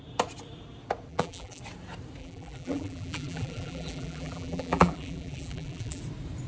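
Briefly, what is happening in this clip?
Hands unwrapping and opening a boxed smartphone: plastic shrink-wrap and cardboard box handled, with many scattered sharp clicks and taps.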